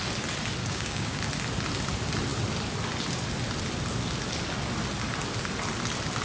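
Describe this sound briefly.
Heavy rain falling steadily on leaves and a roof, with scattered drops ticking.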